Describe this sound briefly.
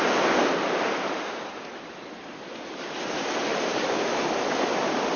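Ocean surf: waves washing in.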